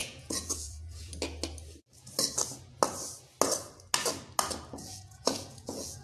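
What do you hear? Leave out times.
Steel spoon scraping and clinking against an aluminium kadai as grated coconut is stirred and turned, in quick irregular strokes.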